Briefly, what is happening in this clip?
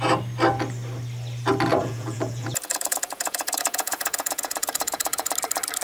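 Porta Power hydraulic hand pump being worked by its handle to push a ram against a bent steel brush-cutter skirt, with a few knocks and creaks over a steady hum.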